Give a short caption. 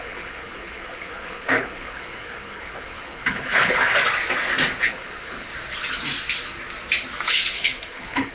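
Water splashing and dripping lightly in a shallow guppy pond, in irregular short bursts.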